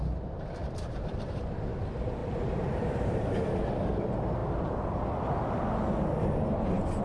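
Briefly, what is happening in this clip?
Highway traffic rushing past, swelling and fading as vehicles go by.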